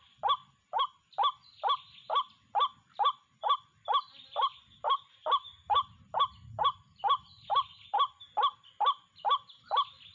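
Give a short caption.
White-breasted waterhen calling.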